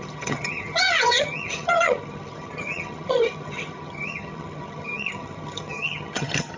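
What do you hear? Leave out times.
Birds calling.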